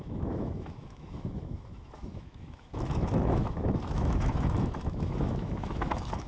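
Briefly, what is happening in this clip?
Mountain bike riding fast down a dry dirt trail, heard from a GoPro on the rider: a rushing noise with tyres and bike clattering over rough ground.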